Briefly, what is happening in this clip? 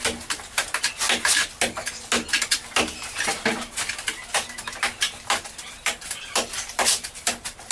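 Mason's steel trowel working mortar and throwing it onto a brick wall.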